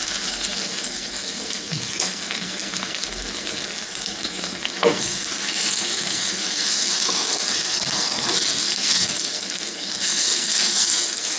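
Egg-soaked French toast slices and sausages frying in a nonstick pan: a steady sizzle that grows a little louder about halfway through, with two sharp clicks about two and five seconds in.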